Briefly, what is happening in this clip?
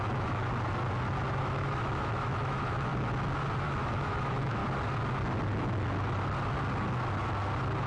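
Syma X8C quadcopter's brushed motors and propellers buzzing steadily in flight, loud and close as picked up on board, with a slight wavering of the motor whine.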